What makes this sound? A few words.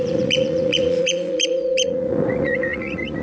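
shorebird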